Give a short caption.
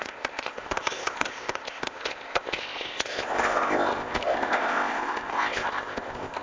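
A hockey stick blade clicking rapidly against the puck in tight stickhandling.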